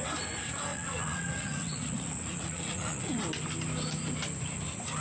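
Two dogs play-fighting, a Doberman and a smaller tan dog mouthing at each other, with low growling and a short falling whine about three seconds in.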